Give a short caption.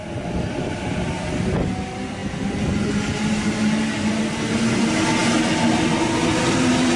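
Sydney Trains Waratah series 1 double-deck electric train departing and gathering speed past the platform, a steady rumble of wheels on rails with an electric whine that slowly rises in pitch as it accelerates.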